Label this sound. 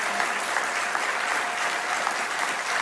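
applause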